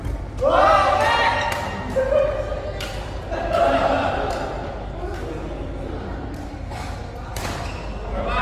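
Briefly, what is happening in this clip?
Badminton rally.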